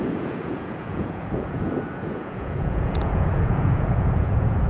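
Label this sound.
jet airliner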